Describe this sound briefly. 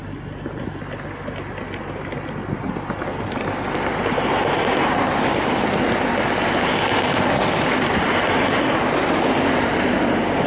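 Thunderstorm noise.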